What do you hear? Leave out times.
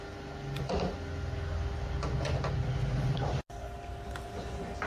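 Light clicks and knocks of hard plastic from a toy play-dough train extruder and its sliding shape plate being handled.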